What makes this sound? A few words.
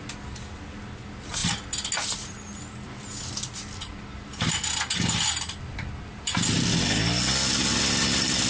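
pole chainsaw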